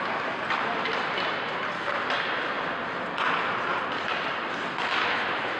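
Ice hockey play in a rink: scattered sharp clacks of sticks and puck, about seven in all, over a steady haze of rink noise.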